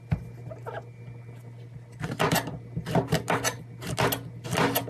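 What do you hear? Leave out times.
Global chef's knife cutting through giant funnel mushroom stems and caps, each stroke ending in a sharp tap on a plastic cutting board.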